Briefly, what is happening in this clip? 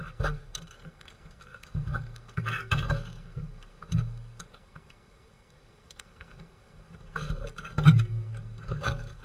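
Sulphur-crested cockatoos feeding at a metal seed feeder close by.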